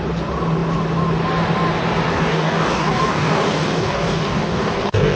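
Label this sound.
traffic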